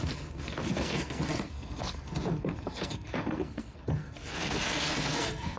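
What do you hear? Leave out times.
Cardboard grill box and packaging being handled: a run of scrapes, rustles and light knocks.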